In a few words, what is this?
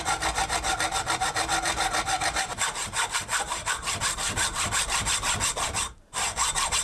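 hacksaw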